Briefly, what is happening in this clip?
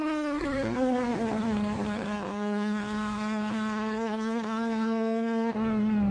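BMW M3 race car's four-cylinder engine running hard at high revs.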